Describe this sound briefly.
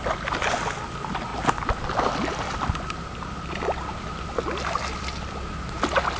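Fish splashing at the surface of a pond as they take feed.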